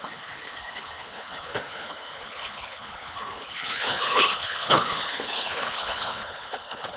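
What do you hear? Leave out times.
Radio-controlled model rally cars running on a dirt and grass track.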